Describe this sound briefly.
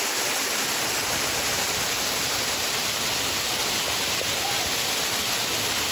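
Waterfall pouring over a rock ledge.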